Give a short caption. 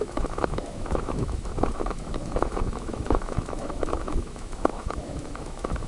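Mountain bike riding over a rocky gravel trail, heard through a helmet-mounted camera: a continuous, muffled clatter of tyres on loose stones with frequent sharp knocks and rattles from the jolting bike and camera mount.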